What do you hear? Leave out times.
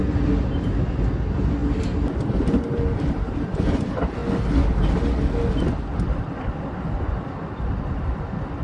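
JR East local train running on the rails, heard from behind the driver's cab: a steady rumble of wheels on track with scattered clicks, growing gradually quieter.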